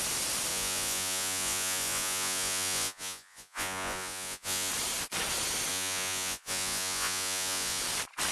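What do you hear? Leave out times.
Bosch rotary hammer with a 1-inch bit drilling into a granite-like boulder.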